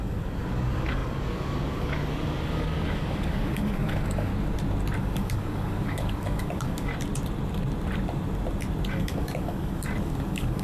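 Quick, irregular clicking of typing on a laptop keyboard over a low steady hum. The clicking starts about two and a half seconds in, after a few slow, even ticks.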